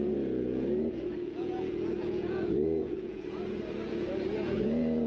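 A Kawasaki Z900's inline-four engine being revved at a standstill, its pitch rising and falling in several blips, with people's voices close by.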